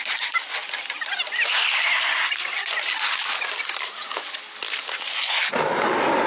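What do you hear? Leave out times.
Skateboard wheels rolling on rough asphalt, with several sharp clacks of the board hitting the ground as flatground tricks are popped and landed.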